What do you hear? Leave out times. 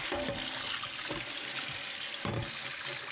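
Kitchen tap running into a stainless steel sink while a rusty cast iron pot is scrubbed by hand under the stream, the rust being scoured off. A few sharp knocks come through the running water.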